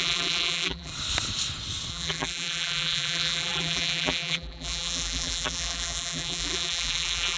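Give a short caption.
A thick wagyu steak sizzling loudly in a hot iron frying pan, seared fat edge first to render out the beef fat.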